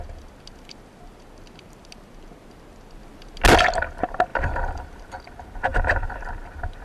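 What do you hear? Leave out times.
Underwater sounds of a spearfisher in shallow water: scattered clicks and short calls made to lure a fish closer.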